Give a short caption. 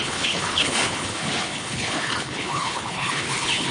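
Birds calling.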